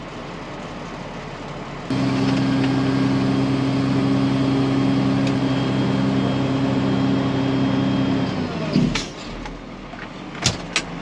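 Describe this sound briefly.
Cat C15 diesel engine of a Peterbilt 379 idling with a steady low hum.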